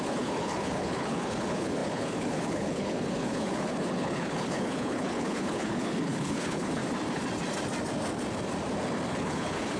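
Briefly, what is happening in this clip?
Loaded tank cars of a freight train rolling past close by: a loud, steady noise of steel wheels on rail, with wheels clicking over the rail joints.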